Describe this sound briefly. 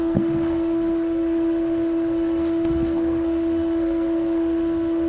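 A steady, high-pitched hum held at one pitch throughout.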